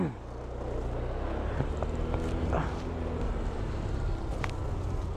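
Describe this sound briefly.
Honda Click 125 scooter's small single-cylinder engine running under way with steady road and wind rumble.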